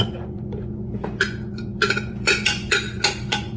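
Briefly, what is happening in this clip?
A utensil clinking and scraping against the inside of a glass coffee-maker carafe while thick noodles are dug out of it.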